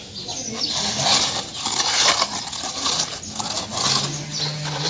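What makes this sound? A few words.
toy excavator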